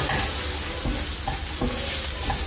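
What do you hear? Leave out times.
Chopped onions and chilli powder sizzling in oil in a black frying pan, stirred with a wooden spatula that scrapes and knocks against the pan.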